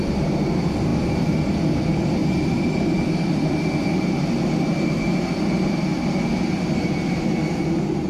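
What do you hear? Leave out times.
Jet aircraft turbine noise on an airport apron: a steady loud roar with a thin, steady high whine over it.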